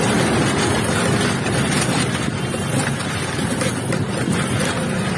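Steady street traffic noise heard from a moving rickshaw, with wind on the microphone.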